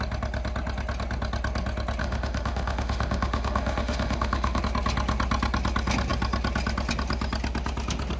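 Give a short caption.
John Deere B two-cylinder tractor engine running steadily under load while a John Deere 14T square baler clatters as it picks up and packs corn stalks. The sound swells a little late on.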